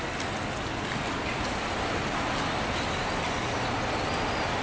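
Steady background noise: an even hiss with no distinct sounds standing out.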